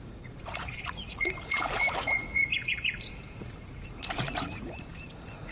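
A small bream splashing at the surface as it is reeled in on a feeder rod, a few short splashes, with birds chirping and trilling.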